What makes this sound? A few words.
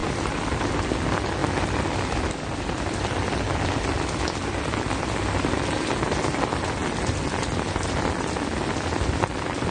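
rain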